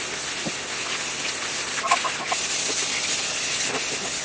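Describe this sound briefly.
Aerosol spray-paint cans hissing through a series of spray passes. An angle grinder on sheet metal.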